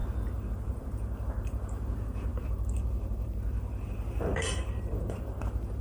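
A small stainless steel bowl set down with one sharp clink and a brief ring, a little past halfway, after dal has been poured from it onto rice. Faint handling sounds and a steady low hum underneath.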